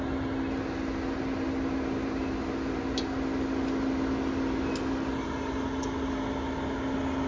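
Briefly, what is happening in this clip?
Jeep engine running steadily at low speed with a constant hum while crawling over a trail.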